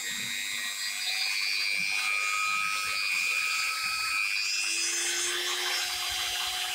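Bort BCT-140 rotary tool's brushed motor running with no load. Its whine rises in pitch as the speed dial is turned up a step at a time, with a clear jump about four and a half seconds in.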